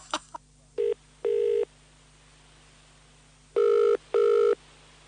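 British telephone ringing tone heard down the line in the double 'brr-brr' cadence: a quieter pair of rings about a second in and a louder pair near the end, as a call waits to be answered. A few short clicks sound at the very start.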